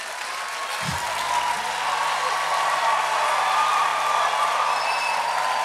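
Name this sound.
audience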